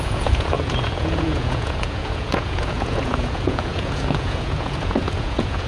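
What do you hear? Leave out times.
Rain pattering and dripping onto leaves and wet stone: a steady hiss with scattered louder single drops.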